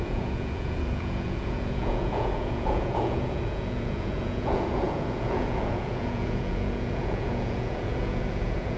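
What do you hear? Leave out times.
Singapore MRT Circle Line train heard from inside the car.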